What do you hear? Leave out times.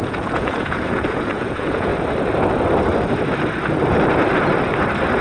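Electric mountain bike tyres rolling over a sandy gravel road, with wind rushing over the microphone.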